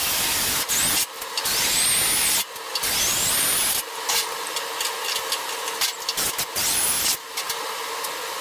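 A power tool working on the sheet-metal edge of an old truck roof skin while the spot welds are being taken apart. It runs in long stretches with brief stops about one and a half, three and nearly seven and a half seconds in, and its whine rises in pitch several times as it spins up.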